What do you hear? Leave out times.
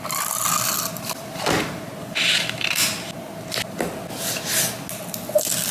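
Paper being torn and rustled by hand in irregular bursts, with a few sharp clicks, over a faint steady hum.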